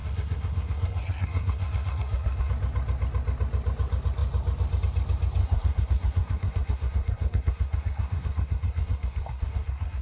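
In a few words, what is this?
boat engine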